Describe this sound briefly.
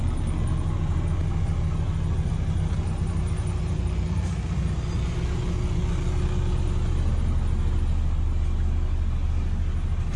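Coach bus's diesel engine running at a steady idle, a low even hum heard inside the passenger cabin.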